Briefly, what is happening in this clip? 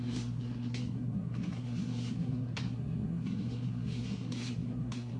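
Paper cutouts being handled, peeled and folded, giving repeated irregular crinkling and rustling over a steady low hum.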